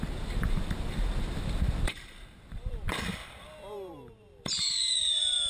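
Consumer fireworks going off: two sharp bangs about a second apart, then, from about four and a half seconds in, a loud whistle falling in pitch.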